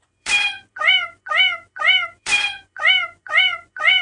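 BandLab's 'Cat' metronome sound playing at 120 beats per minute: short meows about two a second, beginning half a second in. Every fourth beat, marking the start of each 4/4 bar, is a different, sharper sound.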